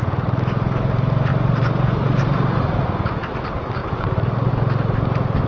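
Motorbike engine running under throttle, its drone swelling twice, over the steady hiss of heavy rain with scattered ticks of raindrops.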